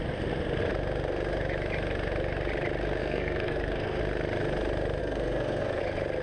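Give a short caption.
Go-kart engine heard from the driver's seat, running hard as the kart laps the circuit. The engine note rises and falls, with a few brief drops as the driver eases off.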